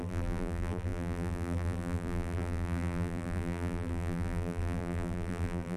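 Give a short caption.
Heavy wind rushing over the microphone of a motorcycle riding at highway speed, with the bike's engine and tyre noise running steadily underneath.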